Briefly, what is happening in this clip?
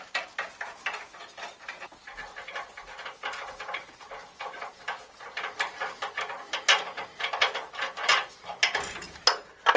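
Hand tools and metal parts clicking, clanking and scraping as a hot-water circulator pump is worked off and onto its pipe flanges. The clicks come irregularly.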